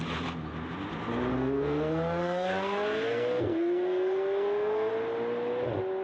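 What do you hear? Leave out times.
McLaren 720S twin-turbo V8 accelerating hard from low speed. The engine note climbs steadily through the gears.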